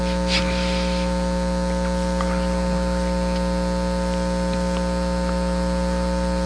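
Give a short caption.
Steady low electrical mains hum, an even buzz with many overtones.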